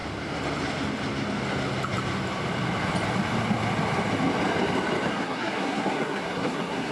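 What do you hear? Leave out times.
Electric commuter trains running past on the double track.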